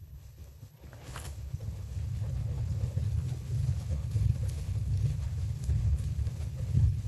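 Thunder: a brief sharp crack about one and a half seconds in, then a long low rolling rumble that builds and peaks near the end, with light rain pattering.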